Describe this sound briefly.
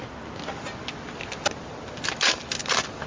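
Irregular metal clicks and clinks as a metal flashing plate is set down on roof shingles and a washer and nut are fitted by hand onto a lag bolt.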